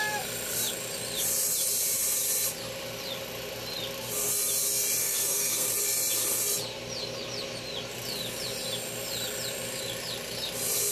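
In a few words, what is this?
grinder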